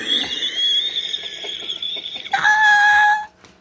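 A woman's high-pitched, breathless wheezing laugh: a long thin squeal, then a lower held tone lasting about a second, cutting off shortly before the end.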